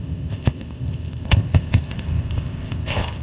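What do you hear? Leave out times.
Flat pry bar scraping and clicking against gritty asphalt shingles as it is worked under a lifted three-tab shingle.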